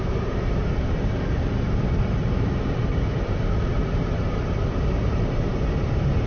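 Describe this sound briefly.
Fendt 720 tractor running steadily while plowing snow: a low rumble with a faint, steady high whine over it.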